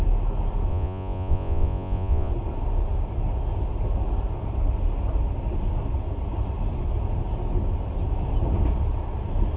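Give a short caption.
Steady low running noise of a passenger train in motion, heard from inside the carriage: wheels on rails and the carriage's rumble.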